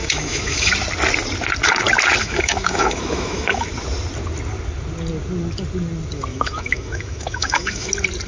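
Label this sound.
water splashing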